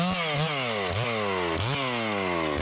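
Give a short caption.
Two-stroke chainsaw with a Vietnamese-brand chain cutting into a coffee-tree root.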